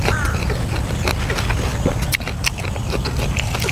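Close-miked chewing of a person eating, with many sharp wet mouth clicks and smacks, over a steady low rumble.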